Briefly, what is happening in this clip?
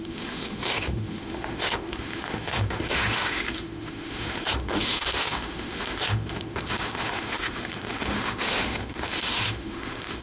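Slime mixed with foam beads being squished and kneaded by hand, giving irregular sticky crackles and pops.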